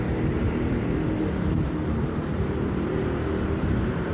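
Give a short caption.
Town street traffic: cars and motor scooters passing one after another, their engine and tyre noise swelling and fading.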